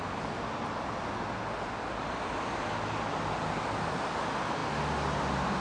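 City street traffic: a steady rush of passing cars, with one vehicle's engine hum coming up louder near the end.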